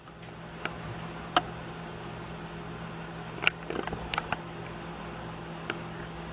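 Male brown-headed cowbird pecking seed on a clear plastic feeder tray: scattered sharp taps, a few close together about three and a half seconds in, over a steady low hum.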